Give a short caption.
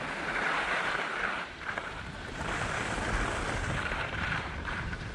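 Wind rushing over the microphone of a skier moving downhill, with skis hissing and scraping on groomed snow.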